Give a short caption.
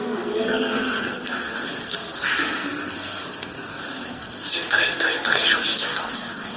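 A person whispering in short breathy phrases.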